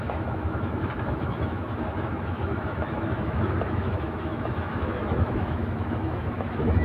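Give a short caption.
Tour bus driving along a motorway, heard from inside the cabin.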